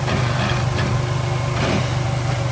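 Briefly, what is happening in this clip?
Mitsubishi L300 4x4 van's 2.4 L 16-valve petrol engine running steadily at low revs while the van crawls over rock.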